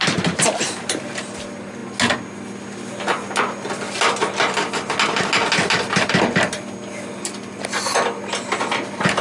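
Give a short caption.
Hand screwdriver driving screws into the metal front panel of a front-loading washing machine, a rapid run of clicks in three stretches as each screw is turned.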